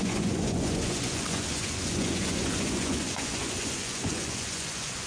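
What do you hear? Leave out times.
Steady rain falling.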